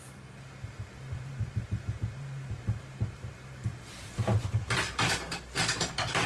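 Low steady hum with a few soft clicks, then from about two-thirds of the way in a busy run of rustles and light knocks as paper and small tools are handled on the desk.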